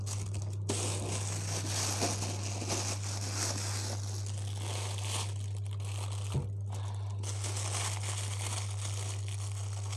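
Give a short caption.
Plastic wrapping crinkling and rustling as it is handled and pulled around a new amplifier.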